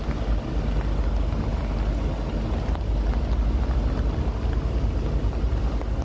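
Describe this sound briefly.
Wind buffeting the microphone: a loud, steady, rough low rumble.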